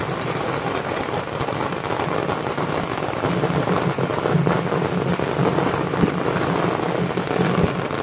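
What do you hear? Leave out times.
A long string of firecrackers going off without a break, a dense, rapid crackle of small bangs.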